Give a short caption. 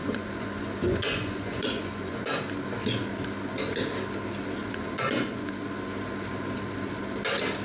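Stainless-steel saucepan and its lid being handled: a string of sharp metal knocks and clinks at irregular intervals, over a steady low hum.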